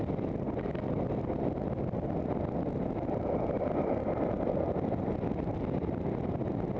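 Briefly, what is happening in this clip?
Steady wind rush on the microphone of a camera mounted on a moving handcycle, mixed with the rumble of its tyres on the road.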